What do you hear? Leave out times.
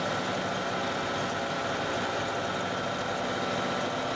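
1980 Johnson 15 hp two-cylinder two-stroke outboard running.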